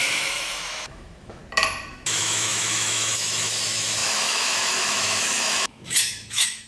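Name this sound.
angle grinder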